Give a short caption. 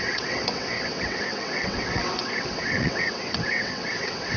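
European bee-eaters calling.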